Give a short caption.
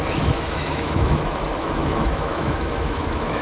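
Road and wind noise of a fat-tire e-bike being ridden slowly while towing a child trailer: a steady, uneven low rumble.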